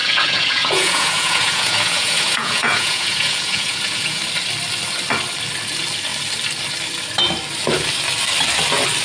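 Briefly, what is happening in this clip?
Sliced onions sizzling in hot oil in a pot, with a metal spoon stirring and knocking against the pot.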